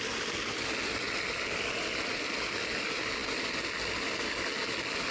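Steady hiss and splash of a pond fountain aerator throwing a spray of water up and falling back onto the pond.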